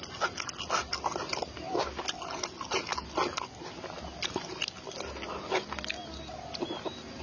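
Close-up eating sounds: a person chewing boiled egg in spicy sauce, wet mouth smacks and clicks coming thick and fast for the first half, then sparser.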